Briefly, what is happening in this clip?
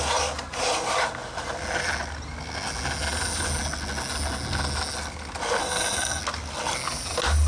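Plastic toy car handled and pushed on a wooden tabletop: uneven rubbing and scraping of the toy against the wood, with a few sharp clicks.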